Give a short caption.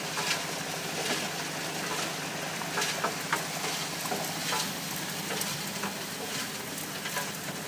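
Water and gravel washing down a sluice box over its riffles: a steady rushing wash with many sharp clicks and splashes scattered through it.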